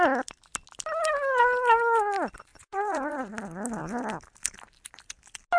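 A dog making long, wavering howling whines one after another with short gaps between them; the middle call sinks lower before it breaks off.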